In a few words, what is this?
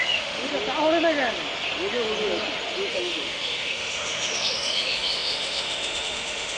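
train horn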